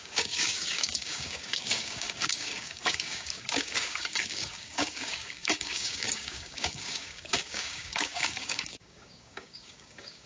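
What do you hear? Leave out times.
A hand mixing raw chicken intestines with seasonings and peanuts in an aluminium basin.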